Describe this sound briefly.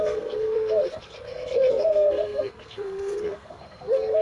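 Male F1 ringneck dove × European turtle dove hybrid cooing over and over.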